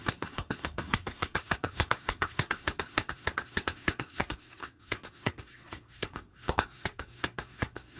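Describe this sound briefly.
Tarot cards being shuffled by hand.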